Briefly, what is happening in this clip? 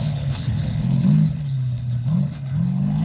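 Off-road race car passing close at speed.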